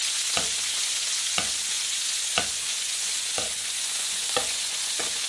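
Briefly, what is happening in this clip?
Veal sweetbreads sizzling in foaming butter in a frying pan as they are basted, with the butter kept at a foam without browning.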